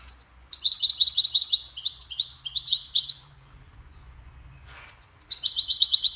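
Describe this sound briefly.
European goldfinch singing: two phrases of rapid, trilled high notes, each opening with a sharp note.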